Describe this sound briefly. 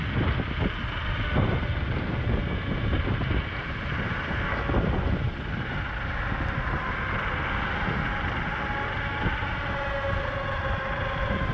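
Heavy wind rush over the microphone from an Apollo Ghost electric scooter ridden hard at about 30 to 37 mph. Under it the scooter's motors give a faint whine that drifts up and down in pitch with the speed.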